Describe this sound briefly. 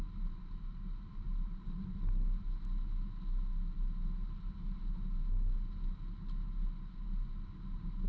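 Jeep driving along a dirt and gravel road, heard from a camera mounted on its hood: a loud, steady low rumble of road, wind and engine noise.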